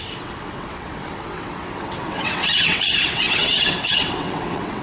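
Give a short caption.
Maritaca parrots screeching in rapid runs of shrill calls, in four bouts.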